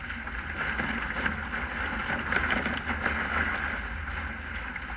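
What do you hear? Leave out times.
Water rushing and splashing along a Sprint 15 catamaran's hull as it sails at speed, with wind buffeting the microphone as a low rumble.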